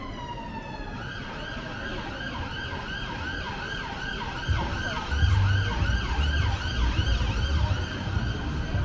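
Emergency vehicle siren: a held tone that slides down in pitch as the vehicle goes by, then switches about a second in to a fast repeating yelp. A low rumble swells and grows louder about four and a half seconds in.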